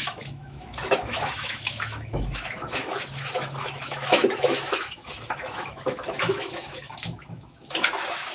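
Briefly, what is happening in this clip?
Water sloshing and splashing in a plastic tub as a dog is washed by hand, coming in irregular bursts with short lulls between.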